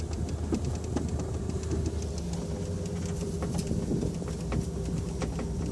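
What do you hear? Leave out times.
A vehicle engine idling steadily with a low hum, with scattered light clicks and rustles of handling over it.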